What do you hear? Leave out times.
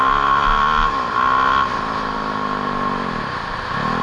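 An engine revving up and dropping back again and again.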